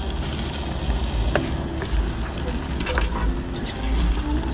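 Sauce thickening with cornstarch, bubbling and sizzling in a pot while it is stirred continuously, with a few sharp clicks over a steady low rumble.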